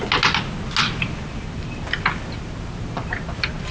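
Chalk writing on a blackboard: irregular sharp taps and clicks of the chalk against the board, bunched in the first second and again near the end.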